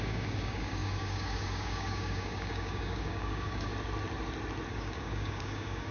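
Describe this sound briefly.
Trenitalia Minuetto diesel multiple unit running in on its diesel engines, getting louder as it draws alongside.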